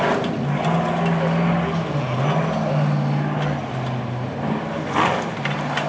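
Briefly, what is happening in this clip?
Ultra4 off-road race car engine revving in repeated bursts, its pitch rising and falling as the car crawls over rocks.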